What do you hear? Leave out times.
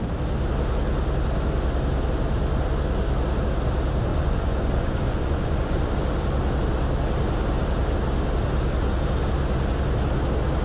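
Airbus AS350 B3 Esquilo helicopter heard from inside the cabin: a steady, loud drone of turbine and main rotor.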